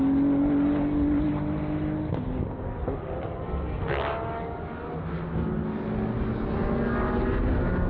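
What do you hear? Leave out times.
Twin-turbo BMW GT3 race car engine at full throttle on track. Its note climbs through each gear and drops at each upshift, over several passes, with a few short sharp cracks.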